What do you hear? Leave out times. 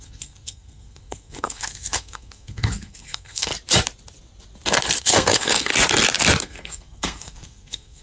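Glossy slime being squished, stretched and pulled apart by hand, giving wet crackling and popping.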